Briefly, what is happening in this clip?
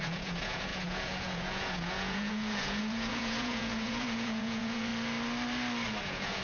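Rally car engine run hard at high revs, heard from inside the cabin.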